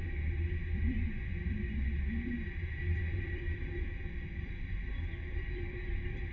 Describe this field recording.
tram pole at an abandoned terminus. recorded with contact mic.